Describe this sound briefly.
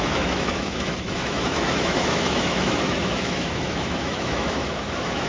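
Heavy rain pouring onto a car's roof and windows, heard from inside the cabin as a steady, dense hiss.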